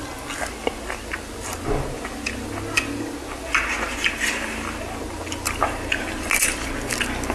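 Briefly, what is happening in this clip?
Close, wet chewing of a mouthful of boiled golden apple snail meat, with scattered sharp clicks.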